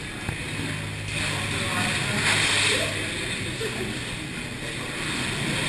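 Oar blades pulling through the water of an indoor rowing tank, with a swell of splashing about two and a half seconds in.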